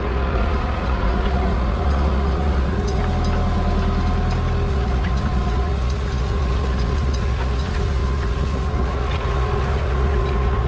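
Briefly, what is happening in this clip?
Ford New Holland 7740's 5.0-litre four-cylinder diesel tractor engine running steadily with a high whine over it.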